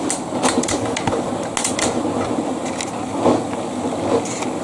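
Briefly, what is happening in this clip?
Clothes rustling as laundry is handled and loaded into a tumble dryer's drum.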